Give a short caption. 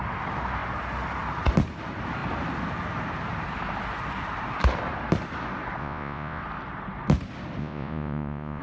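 Aerial firework shells bursting in the sky.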